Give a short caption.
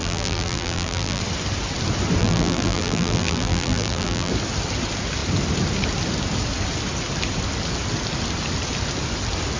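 Steady rain falling through a thunderstorm.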